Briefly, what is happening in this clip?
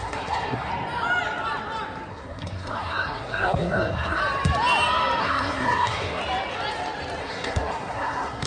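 Volleyball being played in a gymnasium.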